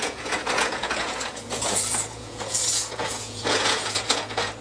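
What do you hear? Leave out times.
Hydraulic excavator with a grapple claw working a pile of debris: a low engine hum under loud, irregular clattering and crashing of broken wood, metal and rubble being gripped and dropped.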